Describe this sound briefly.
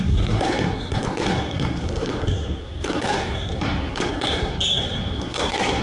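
Squash rally: sharp cracks of the ball off rackets and the court walls at an irregular pace, with sneakers squeaking on the wooden court floor.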